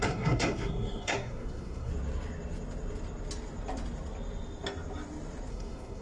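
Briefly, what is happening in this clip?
Metal spatula and utensils clinking and knocking against a nonstick frying pan and a plate while a filled crepe is folded.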